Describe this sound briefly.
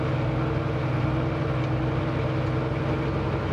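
Pro Stock Diesel Dodge Ram pickup's Cummins straight-six diesel idling steadily with an even, unchanging note.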